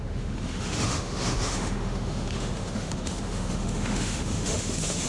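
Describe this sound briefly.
Boat engine running steadily, with wind buffeting the microphone and a plastic bag rustling as it is handled.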